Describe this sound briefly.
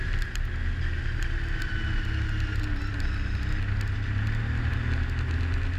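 Yamaha Sidewinder snowmobile's turbocharged three-cylinder four-stroke engine running at trail speed, its pitch rising and falling with the throttle, over a steady rushing noise.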